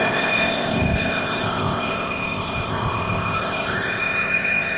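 Handheld leaf blower spinning up at the start, then running steadily with a high whine, blowing burning leaves and grass from the fire edge back onto already-burned ground to put the flames out.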